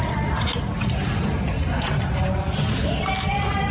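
A few small clicks from plastic wiring connectors being handled inside an opened robot vacuum, the clearest about three and a half seconds in, over a steady low hum.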